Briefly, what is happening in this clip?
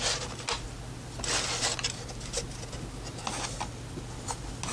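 Plastic compact cassettes and their clear plastic cases handled by hand over a cardboard box: irregular clicks, clacks and rubbing, in scattered clusters throughout.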